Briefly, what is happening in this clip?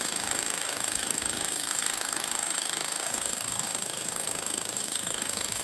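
Broken concrete chunks scraped up with a steel shovel and tipped clattering into a plastic bucket.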